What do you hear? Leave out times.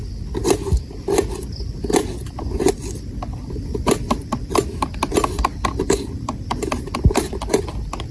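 Kitchen knife chopping an onion on a steel plate.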